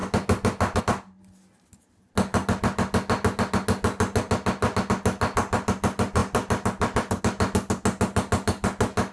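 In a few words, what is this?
hammer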